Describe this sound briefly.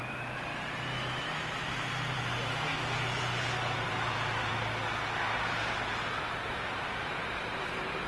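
Boeing 747-400's four turbofan engines spooling up to takeoff thrust.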